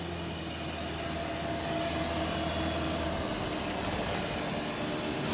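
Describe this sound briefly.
4x4 engines under load in a mud tow recovery: an engine revving up and down several times.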